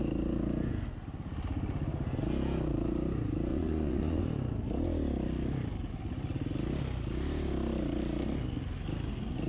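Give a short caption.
KTM 350 four-stroke single-cylinder motorcycle engine, ridden hard on an enduro course.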